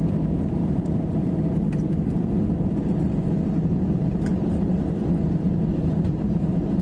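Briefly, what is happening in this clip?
Steady, loud low rumble inside the cabin of an AirAsia Airbus A320 on the ground after landing, with a few faint ticks.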